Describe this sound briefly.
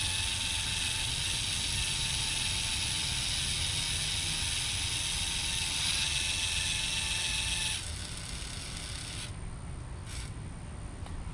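Lego Mindstorms NXT motors whining through the crane's gears as it hoists a load and moves its arm, starting and stopping several times.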